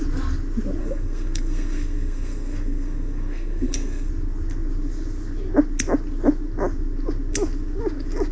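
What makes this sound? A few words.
nail clippers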